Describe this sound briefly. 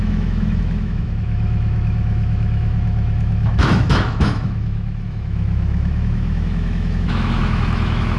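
Heavy equipment engine running with a steady low rumble that shifts abruptly a few times.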